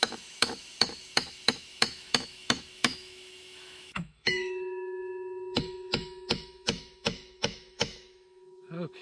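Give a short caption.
Steel hammer tapping the long mounting bolts of a drum anchor winch down through a fiberglass boat deck.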